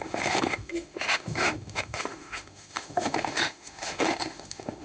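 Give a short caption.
A Hot Wheels blister pack being handled and opened by hand: the clear plastic blister crinkles and crackles and the cardboard card tears, in irregular clicks and rustles.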